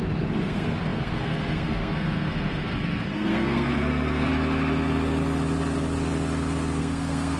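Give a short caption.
Quicksilver ultralight's engine and propeller running at low power during the landing rollout.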